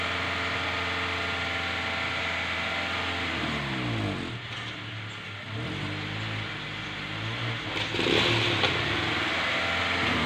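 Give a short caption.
Toyota Innova engine revved in three quick blips.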